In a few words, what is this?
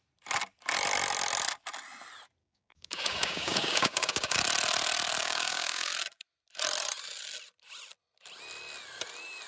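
power tool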